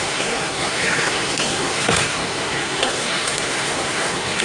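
A few faint, scattered clicks and taps of a spoon against plastic bowls and a plate as banana slices are dipped in batter and pressed into breadcrumbs.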